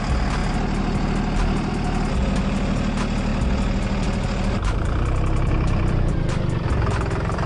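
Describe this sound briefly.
A heavy truck engine idling steadily, with a low hum and a fast rattling clatter.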